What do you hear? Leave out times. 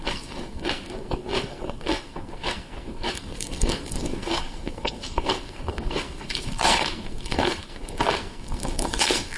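A person chewing crunchy food, papaya salad and raw vegetables.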